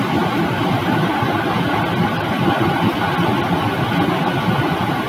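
Steady noise of a room air conditioner running, an even hum and hiss with no distinct events.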